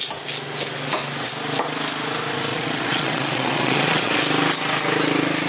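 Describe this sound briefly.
Large knife chopping and slicing through giant trevally fillets on a wooden chopping block.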